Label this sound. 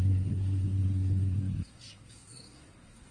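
engine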